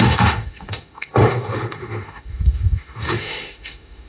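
Glass jars being handled on a stainless-steel kitchen scale under a honey tank's gate: a few knocks and scrapes of glass on metal as the filled jar of honey is moved off and an empty jar slid into place. The sharpest knocks come right at the start and about one and a half seconds in, with a duller rumble of sliding near the end.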